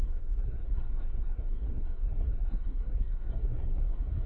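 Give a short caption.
Jeep driving along an off-road trail: a steady low rumble of engine and tyres, with no change in pace.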